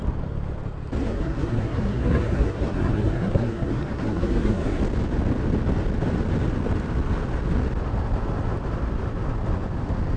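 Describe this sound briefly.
Motorcycle ridden at speed along a highway: a steady engine hum with road noise.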